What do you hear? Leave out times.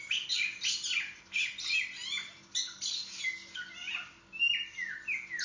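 Caged samyong (hwamei) singing vigorously: a long, loud run of fast, varied whistled sweeps and chattering notes in phrases, with only brief pauses.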